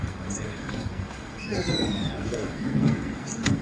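A bird calling faintly: a falling whistled call about halfway through, over faint indistinct voices, with a sharp click near the end.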